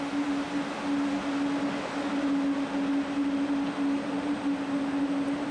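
TGV Atlantique high-speed train pulling out, its rear power car passing and moving away. The power car's motor gives a steady humming tone over the rolling rumble of the train.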